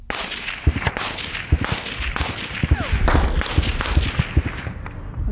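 M1 Garand rounds fired from about 500 m passing close by: a rapid string of about ten sharp supersonic cracks, roughly two a second, each followed by a ringing echo. The cracks die away in the last second and a half.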